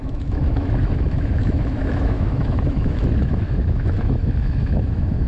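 Wind buffeting the microphone of a handlebar-mounted action camera on a moving mountain bike, a loud, steady rushing rumble with tyre and trail noise under it. It gets louder about half a second in.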